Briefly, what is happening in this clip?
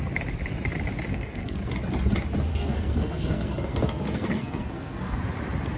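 Low, steady rumble of wind on the phone's microphone over outdoor street ambience.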